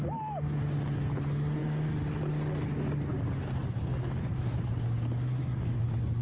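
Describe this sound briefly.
Snowmobile engine running at a steady drone while towing a toboggan, heard from the toboggan behind it with wind and snow rush on the microphone.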